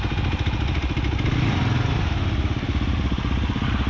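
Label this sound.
motorcycle engine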